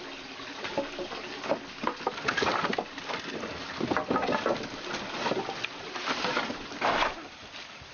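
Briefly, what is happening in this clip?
Wooden poles and logs knocking and clattering against each other as they are pulled from a pile and stacked, in irregular bursts.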